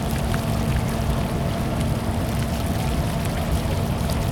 Small fountains, in the Park, Traffic noise
Zoom H2n MS+XY